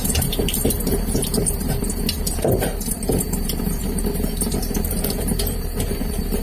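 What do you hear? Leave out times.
Tap water running in a thin stream onto a wooden cutting board, with faint knife scraping and ticking as a Japanese whiting is filleted and its belly bones are shaved off.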